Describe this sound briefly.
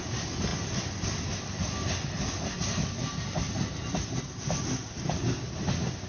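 Freight train of boxcars and tank cars rolling past close by: a steady rumble of wheels on rail, with wheel clatter and occasional sharp knocks.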